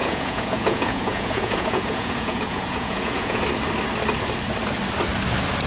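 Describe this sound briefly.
Rain pouring down steadily on pavement, a continuous hiss of splashing water with a few sharper drip taps here and there.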